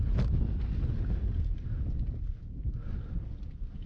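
Wind buffeting the camera microphone: a loud, uneven low rumble with a few faint clicks over it, easing slightly near the end.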